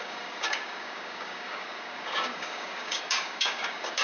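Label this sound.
spanner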